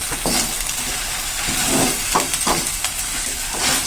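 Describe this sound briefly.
Stir-fried noodles and vegetables sizzling in a stainless steel wok as a wooden spatula stirs and tosses them, with frequent sharp scrapes and taps of the spatula against the pan over a steady hiss.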